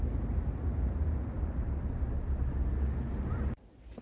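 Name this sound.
ambient noise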